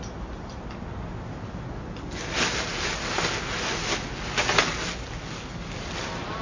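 Nylon fabric of an airblown inflatable rustling and crackling as it is lifted and handled, over a steady low rumble. The loudest rustles come about two and a half and four and a half seconds in.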